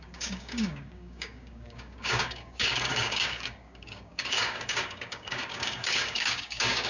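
Blue-eyed cockatoo working plastic toys with its beak, rattling and knocking them against the wire floor grate of its metal cage: a run of clattering clicks, growing into louder bursts from about two and a half seconds in.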